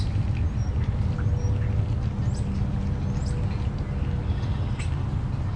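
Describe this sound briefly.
Birds chirping briefly a few times, high and short, over a steady low rumble.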